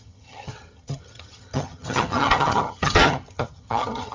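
3D-printed plastic parts knocking and clattering against each other and a cardboard box as they are rummaged through and lifted out: a few scattered knocks, then a busier clatter about two seconds in.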